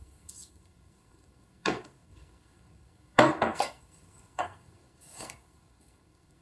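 A few short, separate knocks and scrapes of glass kitchenware and a spoon being handled on a granite countertop, the loudest cluster about halfway through.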